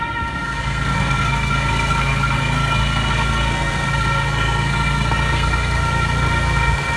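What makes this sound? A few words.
vehicle engine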